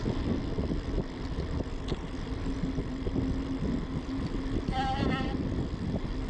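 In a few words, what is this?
bicycle riding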